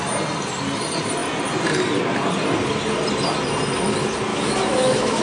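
Radio-controlled scale model trucks driving on a track layout, heard within a steady background din.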